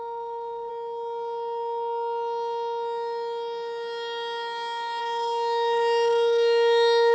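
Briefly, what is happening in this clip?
Federal Signal 508-128 rotating mechanical siren holding a steady tone, its loudness swelling and fading as the horn turns.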